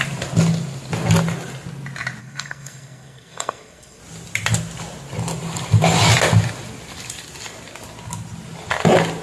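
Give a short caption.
Scattered clicks, knocks and rubbing as a power connector, an epilator and multimeter test probes are handled on a work mat.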